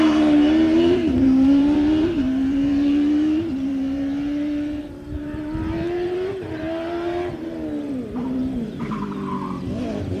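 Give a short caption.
Formula SAE race car's 2007 Suzuki GSX-R600 inline-four motorcycle engine, breathing through a 20 mm intake restrictor, accelerating hard around a kart track.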